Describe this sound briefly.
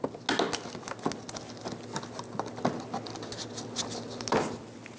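Plastic push-pin retainer clips on a car's bumper underside and wheel-well liner being pried out with clip removal pliers: scattered, irregular sharp clicks and snaps of plastic and pliers.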